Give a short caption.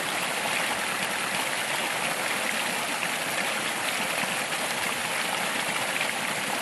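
Steady rush of running stream water.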